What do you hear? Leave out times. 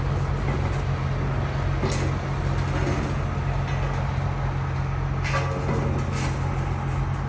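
Heavy diesel engine running steadily at a construction site, with a few sharp metallic clanks of steel on steel.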